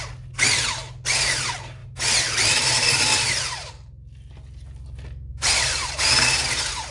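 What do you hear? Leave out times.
Electric hand mixer with wire whisk beaters stirring a thick spread in a bowl, switched on and off in a series of short bursts.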